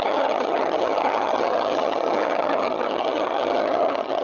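Skateboard wheels rolling on a concrete path: a steady rolling rumble with scattered sharp clicks.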